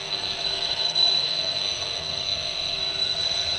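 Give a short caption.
Steady buzzing tone from the speaker of an Esmog Spion 5G RF detector.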